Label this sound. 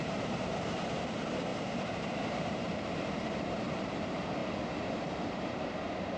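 freight train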